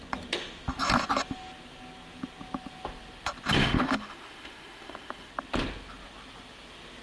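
Clicks, knocks and rustling of someone moving about a pickup truck's cab and climbing out, then a single sharp thump about five and a half seconds in: the truck's door being shut.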